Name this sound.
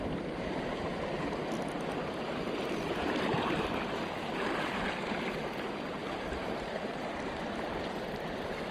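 waves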